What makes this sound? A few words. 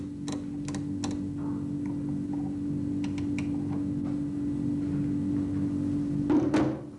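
hum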